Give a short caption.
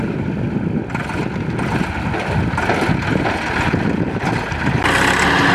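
Farm tractor's diesel engine running under load as the tractor tries to pull itself and its cultivator out of mud.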